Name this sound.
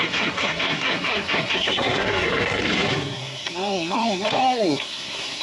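diesel engine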